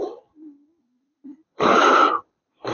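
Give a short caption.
A man's breathing close to the microphone.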